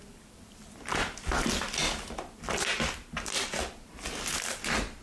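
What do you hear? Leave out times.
Hands squeezing and stretching a thick body-lotion slime: sharp sticky pops and crackles as it is pressed and pulled.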